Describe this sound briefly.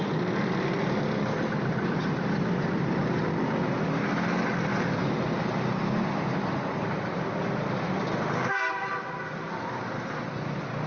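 Steady city avenue traffic: engines and tyres of cars and buses running past.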